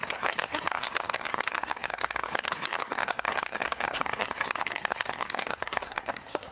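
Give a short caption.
A small crowd applauding.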